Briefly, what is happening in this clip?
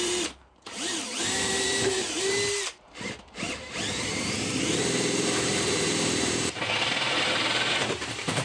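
Cordless drill boring cable holes through a thin metal panel.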